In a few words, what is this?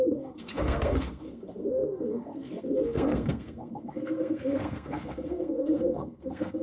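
pigeon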